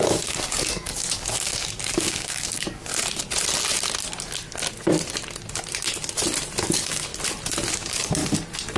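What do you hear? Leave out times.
A plastic courier mailer bag crinkling and tearing as it is cut open and handled, with a few louder low knocks in between.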